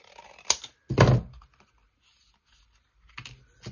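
Scissors snipping through Tetra Pak carton with a single sharp click about a second in, then a few soft taps and rustles of cut carton scraps being handled near the end.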